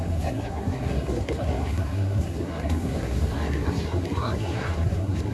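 Busy city street ambience: a steady low rumble of traffic, with indistinct voices of passers-by talking.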